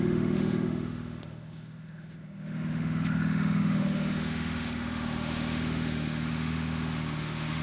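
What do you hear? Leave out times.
A 2000 Ford Focus LX's four-cylinder engine idling with no muffler, a loud, steady exhaust drone close under the car, still warming after a cold start.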